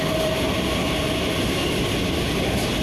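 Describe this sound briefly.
Metro de Madrid 8000-series train running through the station without stopping, its rumble building as it approaches.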